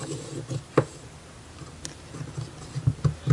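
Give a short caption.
Small laser-cut plywood gear being pressed and worked onto a wooden strip by hand: scattered light wooden clicks and scrapes.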